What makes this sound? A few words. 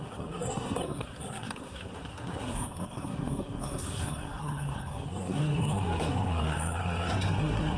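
truck engine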